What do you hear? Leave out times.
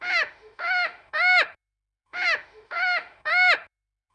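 Crow cawing.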